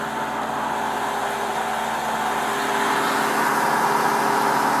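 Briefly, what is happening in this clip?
Parked delivery truck idling.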